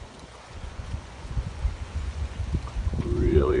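Gusting wind buffeting a phone microphone, heard as an uneven low rumble. A man's voice comes in near the end.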